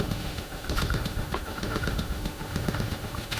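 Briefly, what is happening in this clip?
Small boat engine idling with a steady, rapid chugging and a few faint clicks over it.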